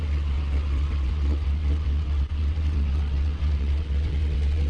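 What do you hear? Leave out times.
Hot-rodded 1955 Chevrolet two-door's engine running loud and steady at low revs as the car rolls slowly past, a deep even rumble with no revving.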